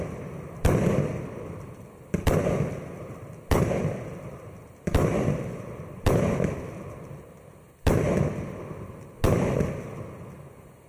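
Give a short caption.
A MAXSEM MC116 "Scintillant" consumer fireworks cake, 1-inch calibre and 64 shots, firing shots in sequence.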